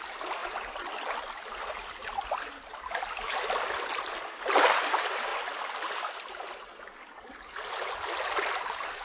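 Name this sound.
sea waves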